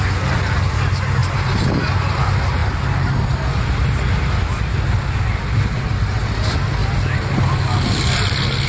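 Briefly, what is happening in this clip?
Wind buffeting the microphone as a steady low rumble, under the faint chatter of a crowd milling about.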